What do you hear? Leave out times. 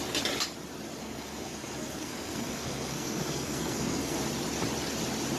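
Metal spatula knocking and scraping against a stainless steel wok while stirring shrimp frying in sesame oil.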